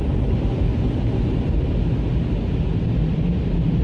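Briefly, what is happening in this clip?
Steady low rumble heard from inside a car's cabin.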